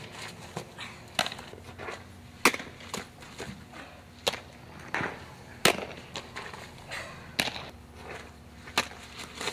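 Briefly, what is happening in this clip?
Softballs smacking into a catcher's mitt, a fielder's glove and catcher's gear during catching and blocking drills.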